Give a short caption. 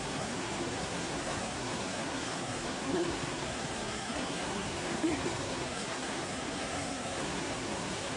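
Whitewater of a mountain river rushing over boulders: a steady, full rush of water.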